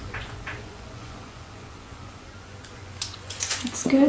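A steady low hum under a quiet room, then near the end a short run of crisp crinkles and taps as the parchment paper and piping bag are handled.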